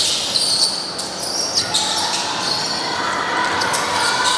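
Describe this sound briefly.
Basketball game on a hardwood gym floor: the ball bouncing as it is dribbled and passed, and sneakers squeaking in short, high chirps.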